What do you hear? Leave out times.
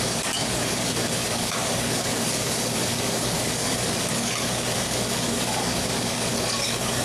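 Hamburger patties sizzling in a stainless steel sauté pan, with scattered clinks and scrapes of a metal utensil against the pan as they are worked.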